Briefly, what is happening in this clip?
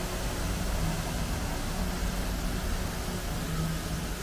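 Steady outdoor ambience: the splashing of a fountain jet falling into a pond over a low rumble of city traffic.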